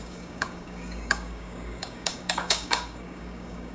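Several short, sharp clicks and taps: a single one, another about a second later, then four in quick succession. A steady low motor hum runs underneath.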